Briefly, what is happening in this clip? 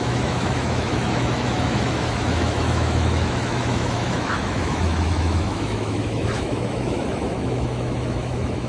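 Steady rush of a swollen river running high after heavy rain.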